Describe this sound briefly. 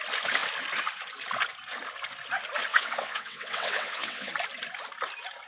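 Water splashing and trickling irregularly around a fishing net full of live fish as it is hauled and handled in shallow water.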